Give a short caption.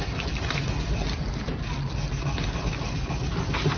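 1200-grit sandpaper on a sanding block being rubbed by hand over a wet plastic tail-light lens, giving a steady soft rubbing with a few brief sharper scuffs.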